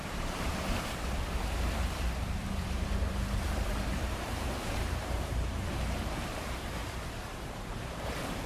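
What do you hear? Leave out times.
Flood-swollen stream rushing and churning at high water, a steady broad rush, with wind gusting on the microphone as a low rumble.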